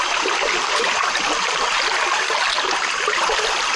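Steady rush of flowing river water, with small scattered clicks and splashes as the catch of prawns and fish is handled in the bottom of a wooden boat.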